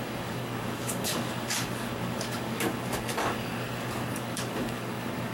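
Scattered knocks and cracks, about five in all and the loudest about three and a half seconds in, as pieces of model railroad mountain scenery are broken loose and pulled off the layout.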